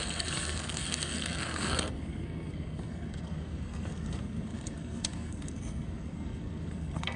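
Electric arc welding on a steel pipe: the arc's dense crackling hiss, which cuts off abruptly about two seconds in. Near the end a chipping hammer starts knocking slag off the fresh weld bead with sharp, ringing metallic clinks.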